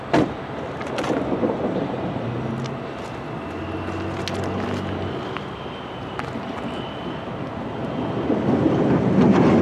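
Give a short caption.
A vehicle passing.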